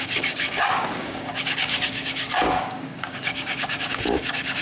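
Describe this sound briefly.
Small kitchen knife slicing raw bacon strips, tapping and scraping on a plastic cutting board in short, irregular strokes.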